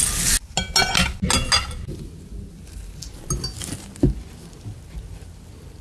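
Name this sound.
shredded coconut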